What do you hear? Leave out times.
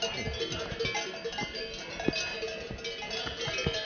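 Many cowbells clanking irregularly at several different pitches, as from a herd of grazing cattle on an alpine pasture.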